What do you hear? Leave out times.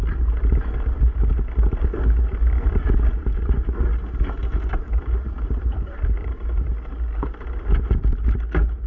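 Mountain bike ridden over rough, grassy ground, with heavy rumble and wind buffeting on the mic and the bike rattling and clicking over bumps.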